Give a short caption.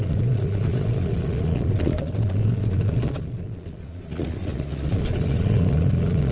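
Golf cart engine running as the cart drives along a trail. Its note rises and falls several times as it speeds up and eases off.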